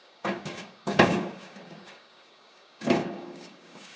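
Metal mesh spark-screen lid being set down onto a steel fire pit: a few clanks, the loudest about a second in and another near three seconds, each ringing briefly.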